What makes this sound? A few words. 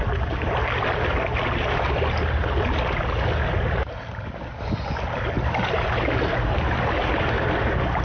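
wind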